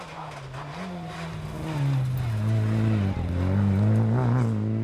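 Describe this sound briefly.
Rally car engine at full effort on a special stage.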